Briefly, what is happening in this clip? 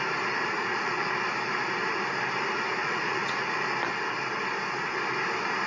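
Steady loud rushing hiss, even and unchanging throughout.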